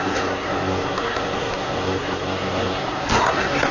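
Table tennis rally: the ball clicks sharply off bats and table, four quick clicks in about the last second, over a steady hum of the hall.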